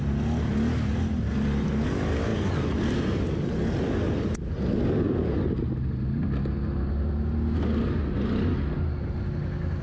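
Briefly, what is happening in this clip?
ATV engine running under throttle, its pitch rising and falling again and again as the rider revs on and off.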